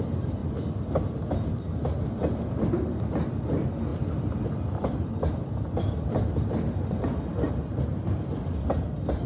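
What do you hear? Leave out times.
Freight train of log-loaded bulkhead flatcars rolling past at steady speed: a continuous low rumble with wheels clicking over the rail joints.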